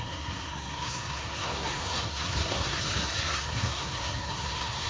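RC model dump truck's motor and gearbox whirring steadily as it drives, with a thin steady whine and pitch that rises and falls with the throttle.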